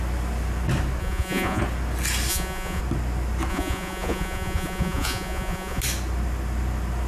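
Steady low hum broken by a handful of small, sharp clicks and brief rustles, the sharpest click about five and a half seconds in.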